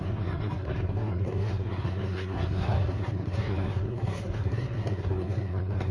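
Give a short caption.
Soapy sponge being pressed and squeezed in thick suds: soft wet squishing and a fine crackle of foam, over a steady low hum.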